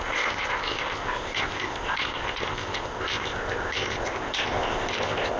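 Footsteps through grass and light metal clinking, a few short irregular clicks a second.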